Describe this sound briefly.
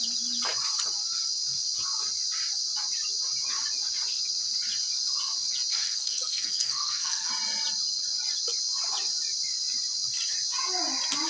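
Steady, high-pitched chorus of insects chirring without a break, the main sound throughout.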